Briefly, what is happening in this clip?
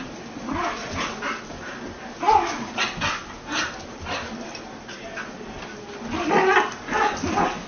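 Young dogs at rough play, two Komondor puppies and an Australian Shepherd, giving short whines and yips in irregular bursts.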